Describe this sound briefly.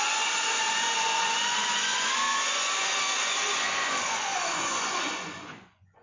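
Electric power saw running and cutting 18 mm melamine-faced blockboard, a steady dense noise with a whining tone.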